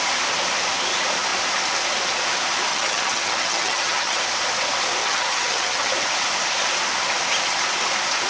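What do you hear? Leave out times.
Steady outdoor rushing noise, an even hiss with no breaks, with a few faint short high chirps over it.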